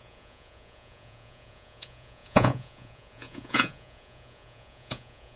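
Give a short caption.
Clicks, knocks and light clatter of small parts and a soldering iron being handled on a wooden workbench.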